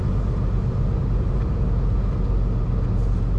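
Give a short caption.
Semi-truck diesel engine running as the truck rolls slowly, heard inside the cab: a steady low rumble.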